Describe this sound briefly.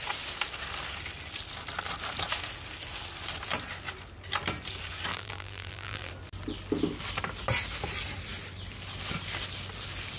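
Cleaver chopping grilled pig head on a wooden cutting board.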